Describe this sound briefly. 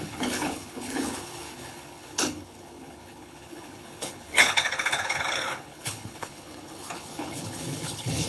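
A flat steel spatula scraping and knocking against a steel kadhai while stirring thick semolina halwa.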